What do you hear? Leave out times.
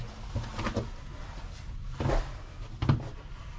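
Footsteps on a narrow brick spiral staircase.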